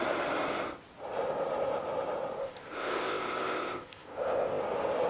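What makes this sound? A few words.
breathing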